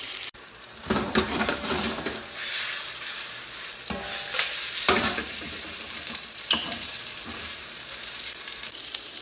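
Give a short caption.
Scallions and onions frying in oil in a nonstick pan for panjeon (Korean scallion pancake), a steady sizzling hiss.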